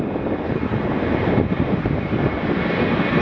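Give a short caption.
Jet airliner engines running steadily: a Boeing 787 landing, and a Boeing 777-300ER's GE90 engines at low power as it taxis onto the runway and lines up for take-off.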